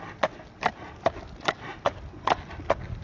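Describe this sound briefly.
Friesian stallion trotting on an asphalt street.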